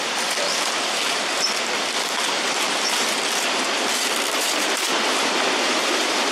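Steady outdoor hiss with a scatter of faint crackles of dry leaves, the strongest cluster about two-thirds of the way through, as a monkey shifts on a bed of dry bamboo leaves.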